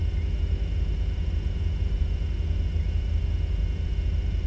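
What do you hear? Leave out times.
Steady low hum and rumble with a few faint steady tones above it, picked up by a camera submerged in an aquarium: the tank's running equipment heard through the water and the camera housing.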